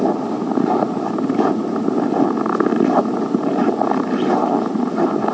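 Footsteps crunching through deep, dry snow in hard frost, about one step a second, over a continuous rough rustle.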